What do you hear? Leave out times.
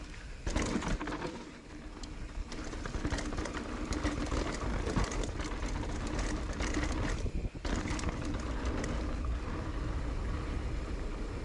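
Transition full-suspension mountain bike descending a leaf-covered dirt and rock singletrack: tyres rolling and crunching over the ground, the bike rattling over bumps, and wind rumbling on the microphone.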